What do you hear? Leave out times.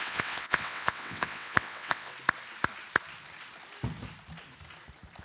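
Audience applauding.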